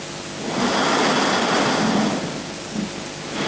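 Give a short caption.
A person breathing slowly and deeply while lying relaxed, giving three long, soft breath sounds with short pauses between them.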